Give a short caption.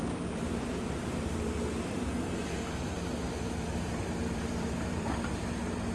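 Diesel engine of a knuckleboom log loader running steadily while it works, a constant drone with a steady low hum. A couple of brief knocks come late on.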